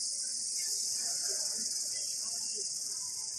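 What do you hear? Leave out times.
Cicadas giving a continuous, shrill high-pitched buzz that holds steady without a break.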